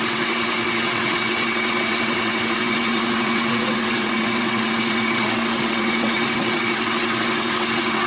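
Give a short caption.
KitchenAid Artisan stand mixer motor running steadily, its whisk whipping egg whites and hot sugar syrup into Italian meringue; a constant hum with a thin higher whine.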